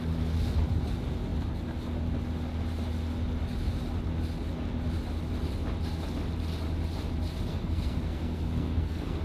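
A motor launch's engine running at a steady pitch, under wind buffeting the microphone and the rush of water.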